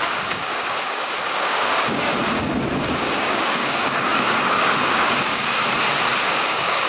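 Heavy rain pouring down steadily in a severe thunderstorm, with a low rumble of thunder building about two seconds in and rolling on for a few seconds.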